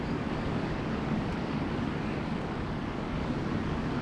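Steady low rumbling noise with a fainter hiss above it, even throughout with no distinct events.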